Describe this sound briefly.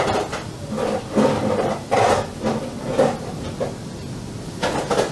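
Kitchen clatter: irregular knocks, as of plastic containers and utensils being handled and set down.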